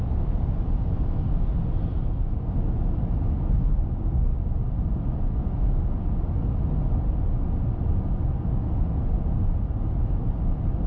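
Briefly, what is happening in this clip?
Cabin noise of a Mitsubishi Eclipse Cross PHEV cruising at expressway speed: a steady low rumble of road and tyre noise.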